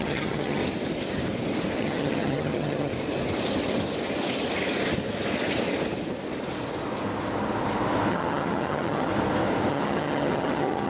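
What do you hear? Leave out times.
Moving train heard from an open coach window: the steady run of a Class 47 diesel locomotive's Sulzer engine hauling the coaches, with wheel-on-rail noise and rushing air.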